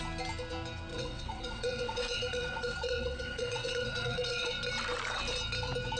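Livestock bells on a flock of sheep and goats, clinking and ringing over and over as the animals move. Two brief rushes of noise come near the end.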